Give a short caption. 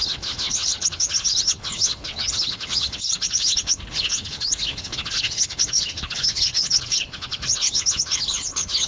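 Many small songbirds chirping and trilling at once, fast and high-pitched, overlapping without a break: a bird-lure (pikat) recording made to draw small birds in.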